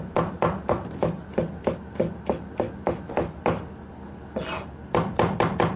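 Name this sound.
cleaver chopping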